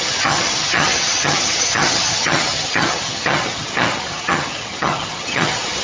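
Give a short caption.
Hammer driving nails into the wooden planks of a boat's cabin side.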